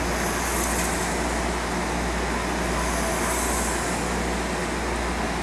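Steady low mechanical hum with an even hiss over it, typical of an aquarium tank's pump and filtration running. The hiss swells gently twice.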